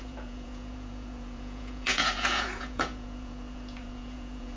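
Steel scissors set down on a table: a sudden knock and short rustle about two seconds in, then a single tap about a second later, over a low steady hum.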